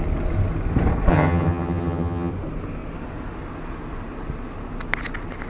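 Maruti Suzuki Alto K10 hatchback driving, heard from inside the cabin: a steady low rumble of engine and road noise that eases off gradually, with a few sharp clicks near the end.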